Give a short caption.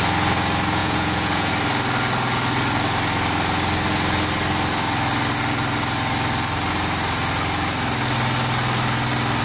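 Homemade band sawmill running: its small single-cylinder air-cooled engine drives the band blade steadily, with a thin high whine over the engine, while the saw head is pushed along and into a squared log.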